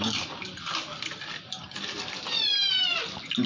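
A cat meowing once about two and a half seconds in: a single high call of about half a second that falls in pitch, over scattered faint clicks.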